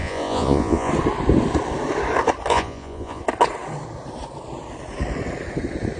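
Skateboard wheels rolling on concrete, with a couple of sharp clacks past the middle and one loud clack of the board about three and a half seconds in, then rolling on more quietly.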